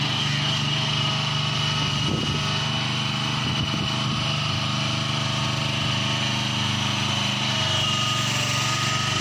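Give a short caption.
Honda petrol engine of a 1-ton hydraulic-drive ride-on cricket pitch roller running steadily as the roller drives along, with a steady high whine over the engine note.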